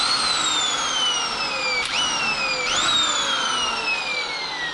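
Corded INGCO electric impact wrench run free in the air, its motor whine shooting up in pitch each time the trigger is squeezed and then sagging slowly, about four times, ending in a long winding down.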